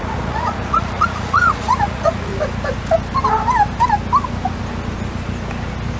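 Four-week-old rough collie puppies whimpering: a string of short, high squeaky whines, some overlapping, starting about a second in and stopping about four seconds later.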